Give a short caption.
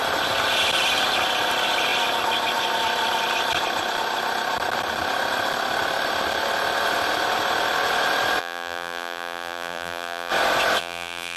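Rental go-kart engine running hard on track, its pitch climbing slowly and dipping as the throttle comes on and off through the corners.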